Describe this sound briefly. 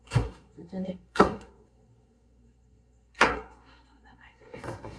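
Kitchen knife cutting vegetables on a cutting board: a run of sharp, irregular knocks as the blade strikes the board.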